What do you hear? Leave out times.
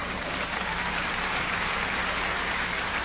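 Audience applauding, heard at a distance through the preacher's microphone.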